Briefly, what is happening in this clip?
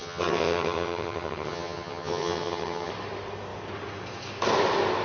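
Tennis racket strikes on a ball during a rally.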